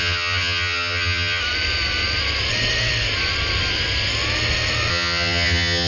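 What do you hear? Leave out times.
Wltoys V666 quadcopter's motors and propellers whirring close by, held in the hand: several whines at slightly different pitches that waver up and down together.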